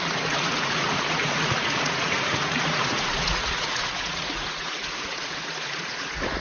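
Small snowmelt creek running over rocks, a steady rush of water. Near the end, low thumps and rustling as the camera is handled.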